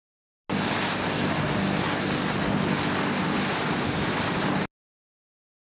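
Wind buffeting the microphone over choppy river water, with a steady low engine hum underneath. It cuts in about half a second in and cuts off abruptly about a second before the end.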